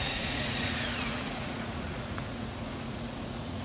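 Small model helicopter's engine and rotor winding down after landing: a steady whine that starts to fall in pitch about a second in while the overall sound gets quieter, with the high hiss dropping away sharply near the end.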